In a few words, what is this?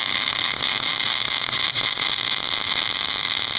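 welder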